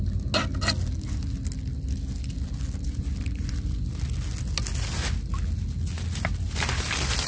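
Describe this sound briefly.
Water sloshing and trickling close to the microphone over a steady low rumble, with scattered small clicks.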